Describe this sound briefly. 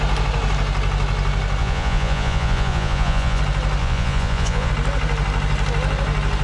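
Diesel engine of a Thaco truck overloaded with acacia logs, running steadily under the heavy load.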